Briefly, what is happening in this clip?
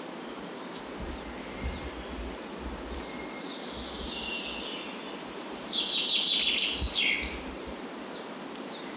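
Songbird singing over a soft, steady outdoor ambience.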